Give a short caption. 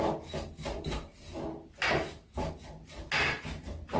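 A paintbrush's bristles are swept quickly and lightly over a small Husqvarna chainsaw part to clear dust from the cooling system.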